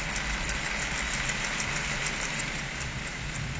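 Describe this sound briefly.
Steady rushing of typhoon wind at an open window.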